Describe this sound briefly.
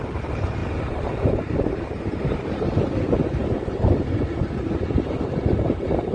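Motorcycle on the move.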